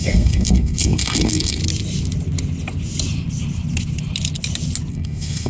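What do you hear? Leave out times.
Hand tools working bolts on a tractor's steel housing: a wrench and socket ratchet giving irregular metallic clinks, rattles and ratchet clicks.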